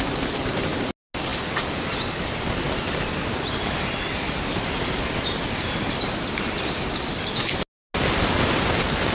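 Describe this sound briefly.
Outdoor marsh ambience: a steady hiss with short, high bird calls now and then.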